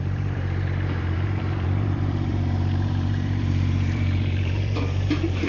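Takeuchi mini excavator's diesel engine running steadily, with a few knocks and some clatter near the end.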